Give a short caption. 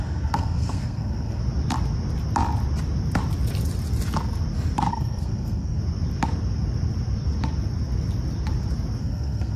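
Steady, high-pitched insect chorus in summer vegetation, with a low background rumble.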